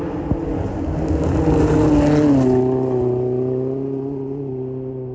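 Rally car at full throttle on a gravel stage, growing louder as it approaches and then dropping in pitch as it passes at speed and pulls away. The sound cuts off abruptly just before the end.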